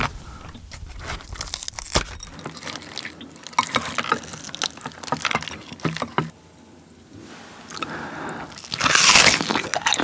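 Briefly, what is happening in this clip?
Cola poured from a plastic bottle over ice into a glass jar.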